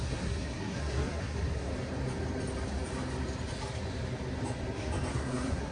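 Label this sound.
freight train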